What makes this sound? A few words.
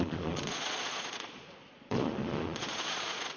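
fireworks cake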